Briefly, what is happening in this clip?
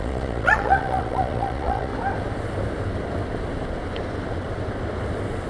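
Steady rush of a shallow stream spilling over a small concrete weir.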